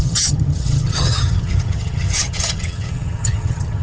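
Steady low hum of a car cabin with the car idling, with a few short scraping rustles in the first couple of seconds.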